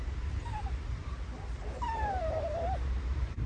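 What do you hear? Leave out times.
Miniature dachshund whining.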